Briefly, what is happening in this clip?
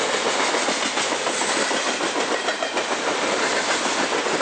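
Freight train cars passing at speed close by: a steady, loud clatter of steel wheels on the rails, with a clickety-clack over the rail joints.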